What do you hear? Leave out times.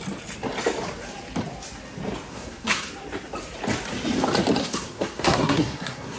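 Hands rummaging through a bin of mixed secondhand goods: irregular knocks, clatters and rustling as items are moved, over indistinct voices.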